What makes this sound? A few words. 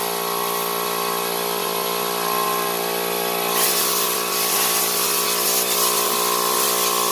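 drill brush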